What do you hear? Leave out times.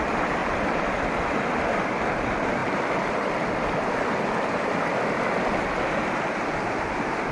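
Shallow mountain river rushing and splashing over a rocky bed, a steady, even roar of running water.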